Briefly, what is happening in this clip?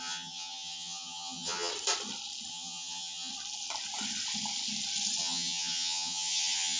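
Potato and green chilli pieces sizzling in hot oil in a metal kadai, a steady hiss. A few sharp clicks of a utensil against the pan are heard now and then.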